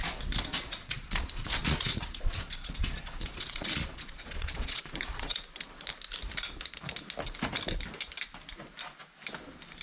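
Footsteps and scuffing of boots on a concrete and straw barn floor, with rustling of clothing against a body-worn camera: irregular clicks and scrapes over a low rumble, thinning out and getting quieter in the last few seconds.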